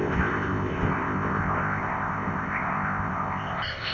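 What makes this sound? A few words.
bird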